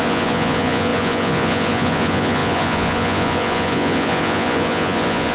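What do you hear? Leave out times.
Steady din of a meat-processing plant's machinery and ventilation: an even hiss-like noise with a few faint steady hums and occasional faint knocks.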